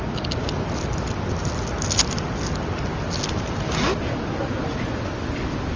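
A squeegee spreading resin over fiberglass cloth on a wooden surfboard: several faint, short scraping, squishing strokes, the loudest about two seconds in.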